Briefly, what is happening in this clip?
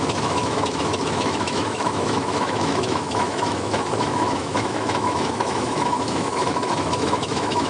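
1912 Marshall steam traction engine running under way. Its steam exhaust hisses and puffs over the clatter of its working parts, with a steady high whine.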